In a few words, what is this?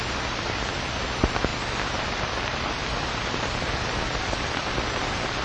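film hiss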